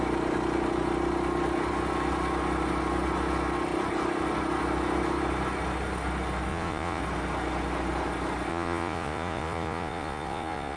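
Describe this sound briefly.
Honda Super Cub 50 (AA01, carburetted) single-cylinder four-stroke engine and exhaust running steadily on the move.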